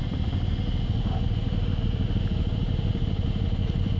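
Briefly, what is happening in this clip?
Yamaha R15 single-cylinder motorcycle engine running with a steady low rumble, over a steady high chirring of night insects, the sound of the forest.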